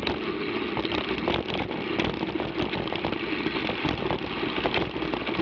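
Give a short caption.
Mountain bike rolling over a dirt track: a steady rumble of tyres on dirt and wind on the microphone.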